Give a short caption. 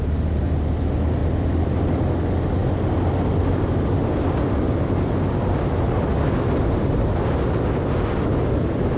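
Honda MSX 125's single-cylinder four-stroke engine idling steadily.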